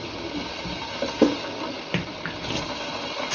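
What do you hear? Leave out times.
Vegetable broth simmering in a large stainless steel pot as a whole raw duck is lowered in and pressed down under the liquid, with a few short splashes and light knocks against the pot.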